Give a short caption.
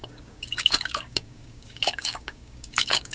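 Water moving inside a glass relish jar held close to the microphone: faint, scattered small clicks and short sloshes.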